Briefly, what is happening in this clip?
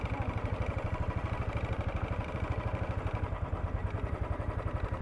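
Royal Enfield Classic 350 single-cylinder engine running at low speed, with a steady, even beat.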